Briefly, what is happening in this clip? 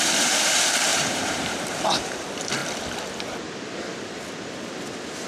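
A body hitting creek water from a rope swing.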